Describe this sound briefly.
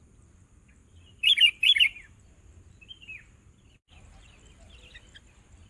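Sooty-headed bulbuls calling: several loud bursts of rapid chattering, with shorter separate calls in the later part, as a wild rival bulbul closes in on a tethered decoy bulbul.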